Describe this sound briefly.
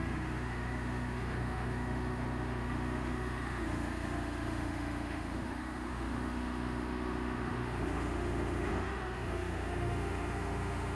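Small engine on a self-propelled guardrail post driver running steadily, powering the machine's hydraulics, with no post-driving blows.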